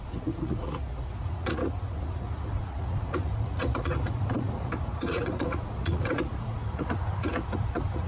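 Irregular light metallic clicks and clinks of wire lugs, terminal hardware and tools being handled at battery and shunt terminals, busiest in the middle.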